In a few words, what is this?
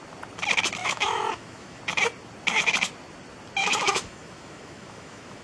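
cat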